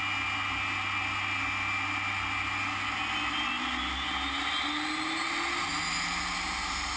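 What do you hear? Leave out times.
BAC Strikemaster jet's Rolls-Royce Viper turbojet running, heard from inside the cockpit: a loud, steady rush with a whine.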